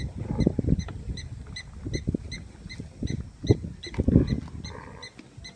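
A pack of African wild dogs feeding on a kill: irregular low scuffling and tearing noises, loudest at the very start and again near the middle, over a faint steady high chirp repeating about three times a second.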